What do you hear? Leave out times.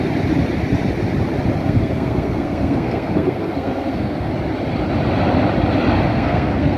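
Big ocean swell breaking on a rocky shore.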